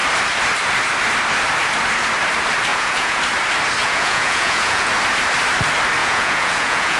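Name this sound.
applause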